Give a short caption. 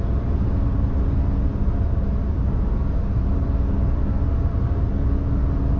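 Car ferry's engines droning steadily: a continuous low rumble with a few steady humming tones, heard from the ship's deck while under way.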